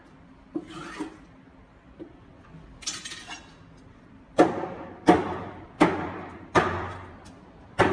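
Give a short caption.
Heavy knife chopping through fish flesh and backbone onto a plastic cutting board.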